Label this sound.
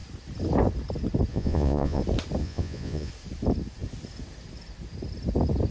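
wind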